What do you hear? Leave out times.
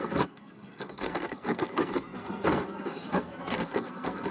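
Clicking and scraping of hand work on a car's spin-on oil filter as it is worked loose. Scattered light clicks give way to a dense run of loud clicks and scrapes that stops suddenly.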